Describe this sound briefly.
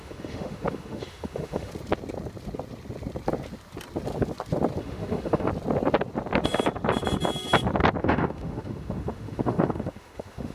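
Ride in a moving road vehicle.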